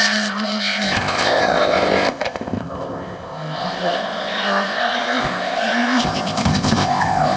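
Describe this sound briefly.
Ford Puma Hybrid Rally1 WRC cars' 1.6-litre turbocharged four-cylinder engines accelerating hard out of hairpins, pitch climbing and dropping back at each gear change, over and over across several passes cut together. There are a few sharp pops among the shifts.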